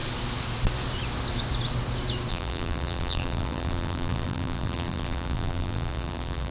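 Steady hiss and low hum of a trail camera's microphone, with a quick run of about a dozen short, high chirps from about one and a half to three seconds in.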